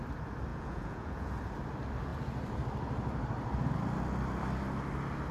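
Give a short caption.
City road traffic: vehicles passing with steady tyre and engine noise and a low engine drone underneath.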